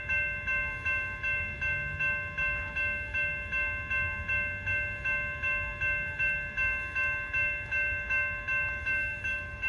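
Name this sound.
crossing bell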